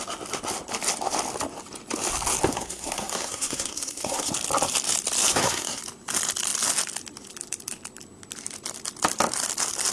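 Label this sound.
plastic packaging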